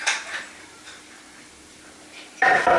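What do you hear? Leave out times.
A ceramic cat food bowl of dry kibble clinking and knocking as it is handled and set into a wooden stand.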